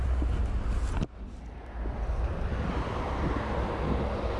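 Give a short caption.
Steady rumble of highway traffic, cars and heavy trucks passing at speed.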